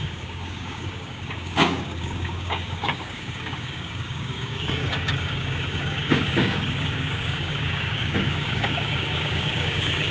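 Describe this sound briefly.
JCB 3DX backhoe loader's diesel engine running steadily, with a few sharp knocks from the machine at work.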